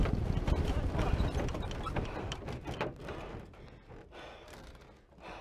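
Rushing noise and rattling inside the cockpit fairing of the Aerocycle 3 human-powered aircraft, with many sharp knocks. It dies away over the second half as the aircraft slows.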